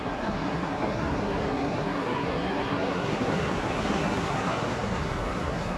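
Ocean surf breaking and washing up the beach: a steady rush of water.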